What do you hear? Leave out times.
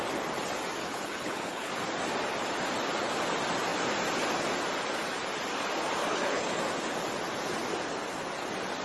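Ocean waves washing in.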